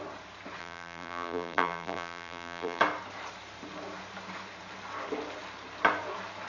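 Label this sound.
spatula stirring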